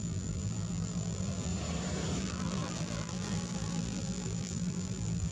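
A passing engine: a steady low rumble that swells to its loudest about two and a half seconds in and then eases off, with a sharp click about four and a half seconds in.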